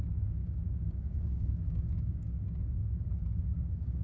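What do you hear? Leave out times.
Steady low rumble of wind buffeting the microphone and road noise while moving downhill behind the cyclists.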